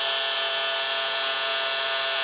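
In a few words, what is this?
angle grinder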